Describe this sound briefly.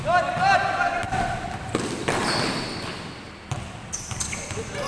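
A basketball dribbled and bouncing on a hardwood court during a game in a large indoor gym, with short impacts throughout, mixed with players' voices calling out on the court.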